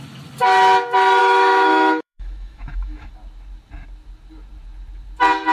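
Compressor-fed air train horn on a Chevrolet Silverado pickup, blasting a loud multi-note chord for about a second and a half before it cuts off abruptly. Low vehicle rumble follows, then a second short blast near the end.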